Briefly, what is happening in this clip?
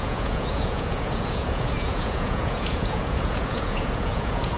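Stock nature-sound track of songbirds chirping: many short, quick, high chirps over a steady background hiss.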